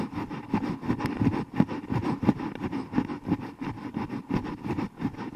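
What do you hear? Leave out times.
Steady, fluttering wind and handling noise on the microphone of a hand-held action camera carried by a jogger on the run.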